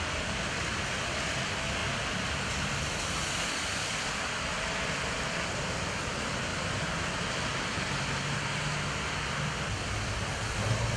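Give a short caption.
Cars driving through deep floodwater: wheels churning and splashing the water over a steady rush of moving water, with engines running underneath.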